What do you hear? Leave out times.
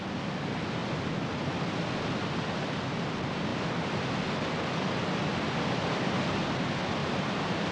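Waterfall rushing.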